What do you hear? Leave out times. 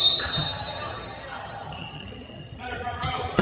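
Volleyball being played in an echoing gym.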